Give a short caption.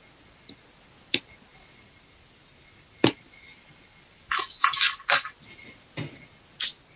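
Scattered faint clicks and brief rustling picked up over a video-call line.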